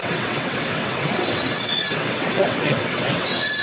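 A goat bleating twice: two short, high-pitched calls about a second and a half apart, the second a little longer and near the end.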